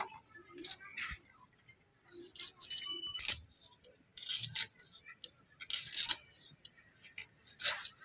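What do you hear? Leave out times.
Water splashing and sloshing in repeated bursts as small striped melons are rubbed and washed by hand in a steel plate of water.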